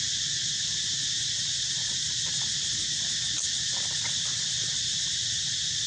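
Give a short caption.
Steady, high-pitched drone of an insect chorus, unchanging throughout.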